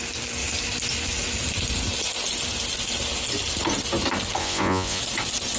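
Plantain slices frying in hot oil in a pan: a steady sizzle, with a few sharper pops and crackles in the second half.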